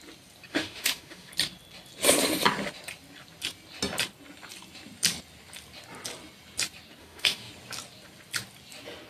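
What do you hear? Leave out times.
Close mouth sounds of a person eating rice and curry with her fingers: chewing and wet smacking heard as a string of short, soft clicks.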